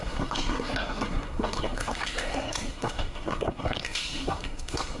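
Wet, close-up chewing of boiled egg mixed with many small sharp crackles of eggshell being cracked and picked off by hand.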